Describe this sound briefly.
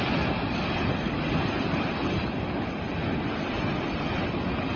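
Continuous rushing roar of gas and mud blasting out of the ground in a mud volcano eruption, with wind buffeting the microphone.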